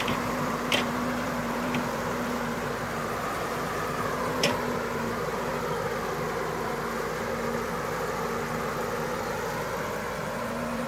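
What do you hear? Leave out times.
Diesel engines of a tracked excavator and a dump truck running steadily with a constant low hum.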